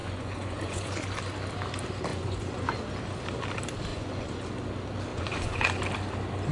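Steady low drone of a passenger ferry's engine running underway, with a few faint clicks and knocks over it.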